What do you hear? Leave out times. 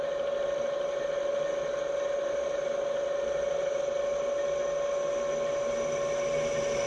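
1970s bench drill press running with a steady motor hum while its twist drill cuts two holes in a metal plate held in a vise.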